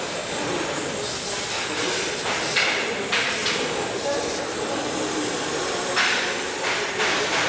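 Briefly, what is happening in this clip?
Oxy-fuel gas welding torch flame hissing steadily while brazing a steel pipe to a copper pipe with brass filler rod.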